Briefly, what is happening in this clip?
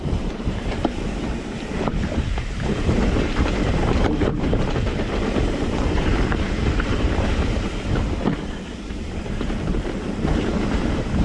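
Wind buffeting the microphone as a mountain bike runs downhill over a rocky trail, with tyre noise and rattles from the bike and a few sharp knocks.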